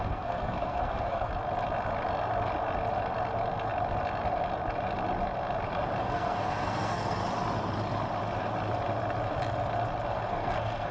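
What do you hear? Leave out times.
Steady rush of wind and road noise on a handlebar-mounted GoPro while riding a road bicycle at speed, loud and unbroken.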